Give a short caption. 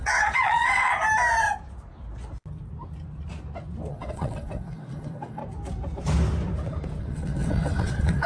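Giro roosters crowing, three calls spread through the stretch.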